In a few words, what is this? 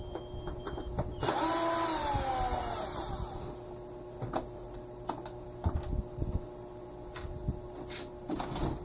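electric screwdriver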